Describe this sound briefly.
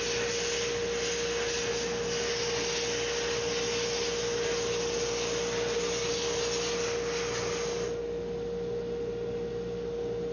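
Soda blast cabinet running: dry baking soda blasted by compressed air from the nozzle in a steady hiss, deburring a cast aluminum transmission valve body, over the steady hum of the cabinet's 2 hp motor.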